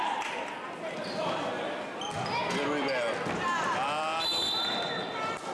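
Spectators in a school gymnasium shouting and calling out during a basketball game, with a basketball bouncing on the court floor. A referee's whistle sounds briefly about four seconds in.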